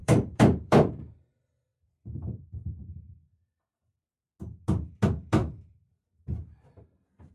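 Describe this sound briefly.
Hammer driving nails into the wooden rail of a dory.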